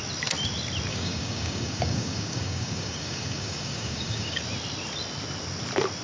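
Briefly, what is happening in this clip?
A sit-on-top kayak under way: paddle and water noise, with a few sharp knocks and clicks on the plastic hull and gear.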